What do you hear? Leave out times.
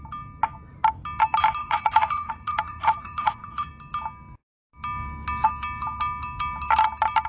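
Metal bells worn by water buffalo clanking irregularly as the animals walk and graze, each clank ringing at the same pitch.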